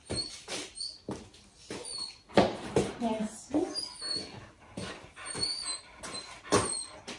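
A dog whimpering softly, with faint talk from a television and light knocks.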